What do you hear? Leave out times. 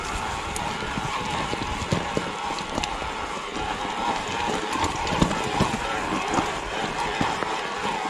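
Mountain bike climbing a rocky singletrack, its tyres crunching over loose stones and dirt, with irregular low knocks from the bumpy ground.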